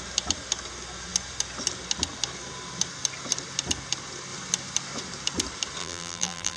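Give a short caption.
6-inch scale Samson miniature steam traction engine ticking over slowly.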